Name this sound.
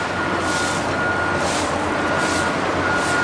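reversing alarm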